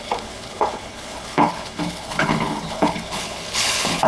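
Wooden spoon knocking and scraping against clay as ground longaniza is scraped from a clay bowl into a hot, dry clay cazuela, a knock about every second. From about three seconds in the sausage starts sizzling as it fries in its own fat, with no oil in the pot.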